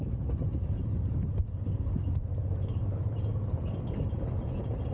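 Side-by-side utility vehicle's engine running steadily at low speed on a gravel track, with a steady low hum and many small clicks and rattles.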